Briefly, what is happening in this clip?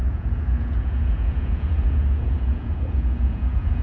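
BNSF diesel-electric freight locomotives approaching, their engines giving a steady low rumble.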